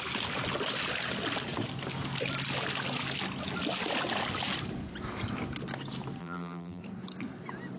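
A small hooked fish thrashing and splashing at the water's surface beside the boat as it is pulled in on the line; the splashing dies down about four seconds in once the fish is lifted out.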